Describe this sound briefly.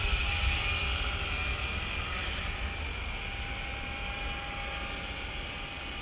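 Electric Align T-Rex 450 RC helicopter flying.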